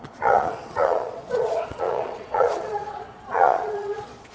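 Hunting hounds baying, a run of short, repeated calls coming about every half-second to second.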